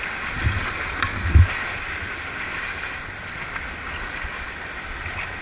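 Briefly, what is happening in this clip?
Shallow rocky river rushing past an inflatable raft, a steady hiss of moving water.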